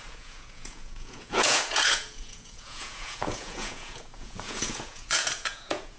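Plastic toy playset and mini monster truck toys being handled and shifted on a table: a scatter of short clicks and knocks, the loudest about one and a half seconds in.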